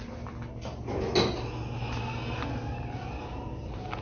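Indoor store room tone: a steady low hum with a few faint knocks, and a brief louder clunk about one and a half seconds in.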